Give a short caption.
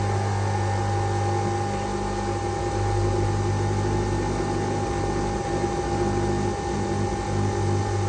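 Pod coffee machine brewing a double espresso pod.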